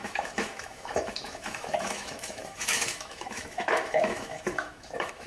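A Labrador eating chicken bones from a metal bowl: irregular clatters and knocks of bones and teeth against the bowl. The bowl rings briefly after the louder hits, and the hardest knocks come about two and a half and three and a half seconds in.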